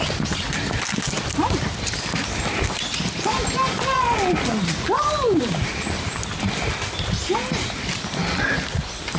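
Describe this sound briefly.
Footsteps on a concrete path, a faint run of irregular short clicks and scuffs.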